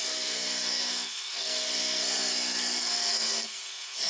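A small WEN 1/2 x 18 inch belt file sander running with an 80-grit belt, grinding down the corner of a framing nailer magazine. Its motor gives a steady hum that dips briefly about a second in and again near the end.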